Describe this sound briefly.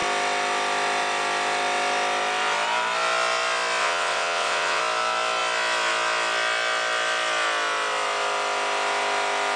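Makita high-speed polisher motor running steadily as its orange cloth buff cuts an aluminum truck wheel with compound.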